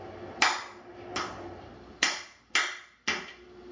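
Kitchen range hood switches clicking five times as the hood is tested, with the hood's fan humming steadily between clicks and cutting out briefly when it is switched off.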